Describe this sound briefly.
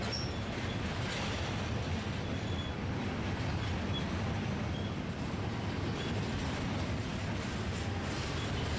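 Union Pacific double-stack freight train's well cars rolling past: a steady, loud rumble of steel wheels on rail with clickety-clack over the rail joints and occasional faint wheel squeal.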